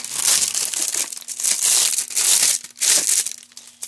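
Plastic packaging crinkling in irregular bursts as it is handled and pulled open.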